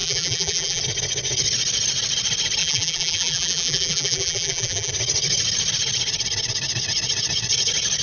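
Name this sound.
knife sharpener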